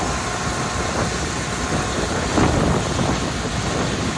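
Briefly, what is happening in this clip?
Wood-Mizer LT40 portable sawmill's engine running steadily at idle, with the blade not cutting.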